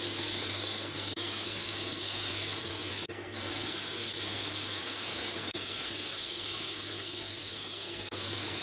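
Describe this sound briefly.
Sandblast cabinet gun blasting rust off small pressed-steel toy truck parts.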